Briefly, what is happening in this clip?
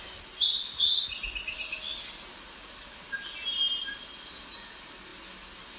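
Songbirds chirping.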